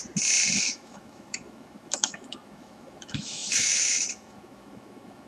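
A few faint clicks and two short soft hisses, each about half a second long, one near the start and one about four seconds in.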